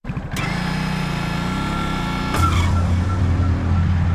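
Vitacci XMT 250 motorcycle's engine running while it is ridden, getting louder about two and a half seconds in.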